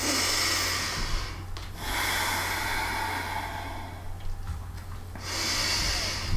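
A person breathing slowly and audibly: three long, hissing breaths of about two seconds each.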